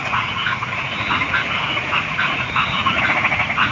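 Frogs calling at night, a faint chorus of short croaks repeated several times a second, over a steady high-pitched whine.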